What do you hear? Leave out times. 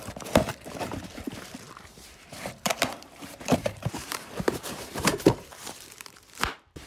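A cardboard box and a plastic mailer bag being handled and opened by hand: irregular rustling and crinkling with scattered light knocks.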